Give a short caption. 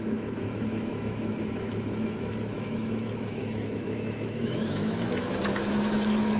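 Kenwood Cooking Chef stand mixer motor running as it beats eggs into choux pastry dough.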